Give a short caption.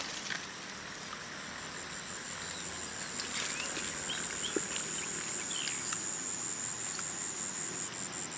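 Insects chirring in a steady high-pitched drone that turns into a rapid pulsing in the later part, with a few faint ticks and rustles over it.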